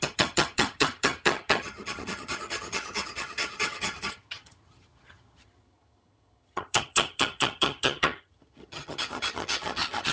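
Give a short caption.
A ball-peen hammer tapping wooden dowels into holes in a wooden frame, in about six short runs of quick, light strikes. Between them come three longer stretches of a hand saw cutting the protruding dowel ends flush, in steady sawing strokes.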